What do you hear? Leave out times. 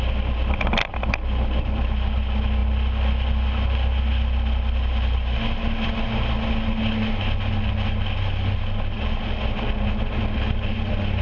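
A scooter under way, heard from a camera mounted on it: a steady engine drone with wind and road noise. The engine note shifts a few times as the speed changes.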